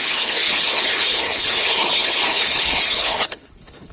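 Battery-powered ice auger boring a hole through about four and a half inches of pond ice: a loud, steady whir of the motor and blades cutting ice, which stops suddenly about three and a half seconds in.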